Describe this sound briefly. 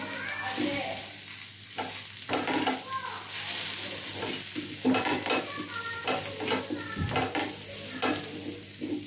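Dosa sizzling on a hot flat pan while a wooden spatula spreads red chilli paste over it, with repeated scrapes and taps of the spatula against the pan.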